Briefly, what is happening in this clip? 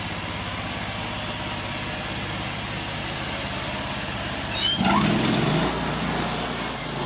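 Homemade bandsaw sawmill's engine running steadily.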